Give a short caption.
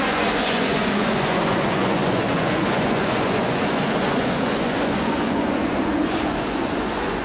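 Boeing 787-9 jet airliner on final approach, its GEnx turbofan engines passing low overhead.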